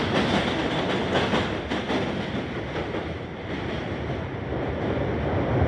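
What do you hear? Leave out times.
An NYC subway 1 train of R62A cars passes on an elevated steel structure: a loud, sustained rumble with the clatter of its wheels over the rails.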